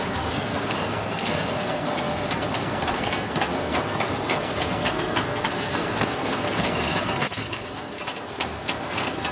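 HRB-2600 automatic folder gluer running at production speed: a dense, loud mechanical clatter of belts and rollers with rapid ticking as corrugated carton blanks are folded and fed into the delivery stack. It eases off slightly near the end.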